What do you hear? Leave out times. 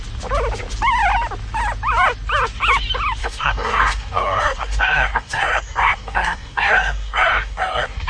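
Wolf pups whimpering and squealing in the den.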